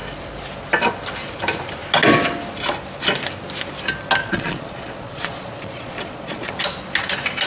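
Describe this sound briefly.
Scattered metallic clicks and knocks of hands and tools handling the front suspension parts of a car, irregular.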